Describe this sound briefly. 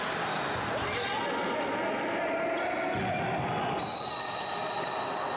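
Futsal game sound in a large sports hall: players calling out while the ball is kicked and bounces on the court floor, all carrying a hall's reverberation.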